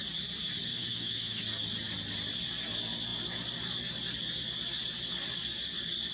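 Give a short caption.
Steady outdoor insect chorus, a continuous high-pitched buzzing trill that holds unchanged throughout.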